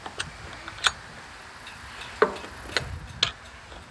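Hand screwdriver and screws working on a pontoon anchor mount bracket: about six sharp, irregular clicks and clinks of metal tool and screw against the mount.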